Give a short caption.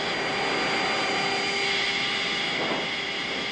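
Steady aircraft cockpit noise during low-level flight: an even rushing hiss with a few level hums running through it.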